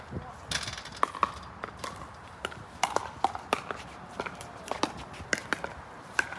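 Pickleball paddles hitting a plastic ball and the ball bouncing on the court: sharp pops at irregular intervals, several a second at times.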